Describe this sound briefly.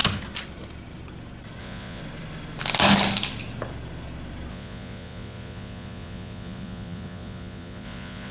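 Car engine idling while its tyre crushes objects.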